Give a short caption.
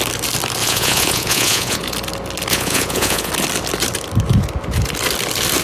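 Plastic packaging crinkling as it is handled.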